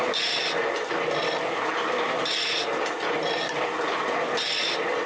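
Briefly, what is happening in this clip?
Metal shaper cutting a cast-iron workpiece.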